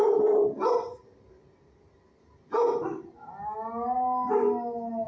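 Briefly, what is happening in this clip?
Dogs barking in shelter kennels.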